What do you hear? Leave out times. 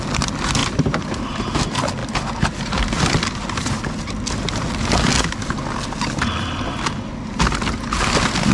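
Hands rummaging through a steel drum bin of mixed rubbish: plastic bags and packaging crinkling, with cardboard boxes and scrap clattering against the drum in a steady run of short knocks and rustles.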